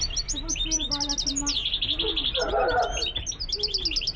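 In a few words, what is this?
goldfinch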